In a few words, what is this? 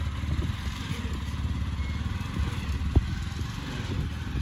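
motor tricycle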